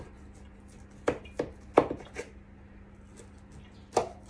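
Knife scoring a tray of pressed banana-and-oat mixture into bars: a handful of sharp knocks and scrapes as the blade presses through the mixture to the paper-lined baking tray, most of them bunched together early, one more near the end.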